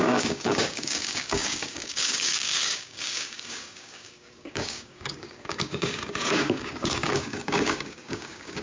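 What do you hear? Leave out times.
A cardboard hobby box being unwrapped and opened by hand: its wrapping crinkles and tears in noisy stretches.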